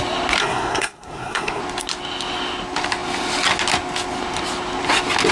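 Plastic DVD case and discs being handled: a scatter of light clicks and taps, with a sharp click about half a second in and a quick cluster of clicks near the end, over a faint steady hum.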